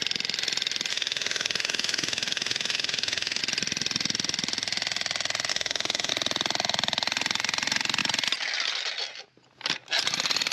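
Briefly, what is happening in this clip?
Vevor 2200W electric demolition jackhammer hammering into a large rock. It runs in long, loud stretches.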